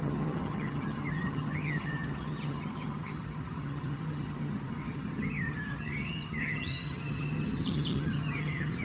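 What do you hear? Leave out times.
Outdoor ambience of birds singing.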